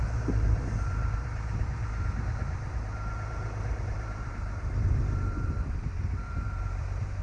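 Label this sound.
backup alarm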